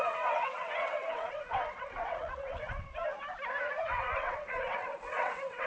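A pack of beagles baying in full cry as they run a rabbit's trail, several voices overlapping without a break. Wind gusts on the microphone underneath.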